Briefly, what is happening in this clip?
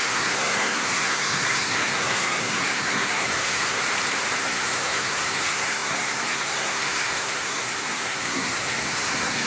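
Heavy rain pouring steadily onto a flooded street, a dense even hiss. Now and then comes the low hum of vehicles driving through the floodwater.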